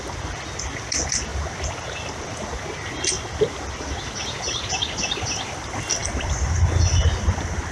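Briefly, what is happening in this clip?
Creek ambience: shallow water trickling over a faint steady hiss, with small birds chirping repeatedly. A few sharp clicks stand out.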